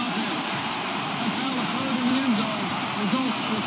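A man's voice from a football broadcast, speaking in short phrases over a steady stadium crowd noise.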